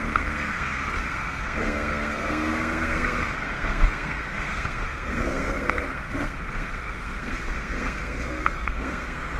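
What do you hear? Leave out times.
Dirt bike engines running along a trail, repeatedly revving up and easing off in spurts, over a steady rushing noise.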